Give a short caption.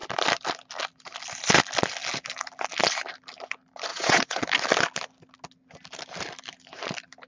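Foil wrapper of an Upper Deck Premier hockey card pack crinkling and tearing as it is opened by hand.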